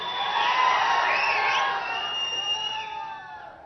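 Large audience cheering with high whistles, dying away in the last second.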